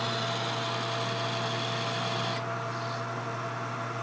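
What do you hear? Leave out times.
Metal lathe running steadily while a boring bar rough-bores a bronze hub blank.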